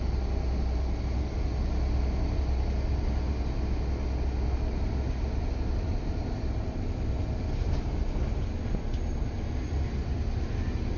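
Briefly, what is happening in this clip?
Alexander Dennis Enviro500 double-decker bus running: a steady low engine drone that eases off and picks up again a few times as the bus drives.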